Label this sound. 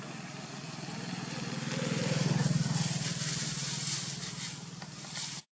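vehicle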